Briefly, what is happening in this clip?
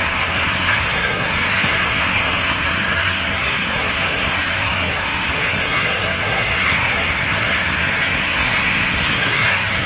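Boeing 787-8 jet engines at takeoff thrust, a steady rushing roar as the airliner rolls, lifts off and climbs away.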